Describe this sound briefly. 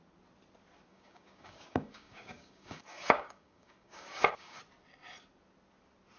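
Kitchen knife cutting a raw aubergine into wedges on a wooden cutting board: the blade crunching through the flesh and knocking on the board.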